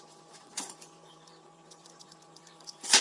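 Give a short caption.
Handling noises from hot-gluing a denim scrap by hand: a few short clicks and knocks of the glue gun and fabric against the table.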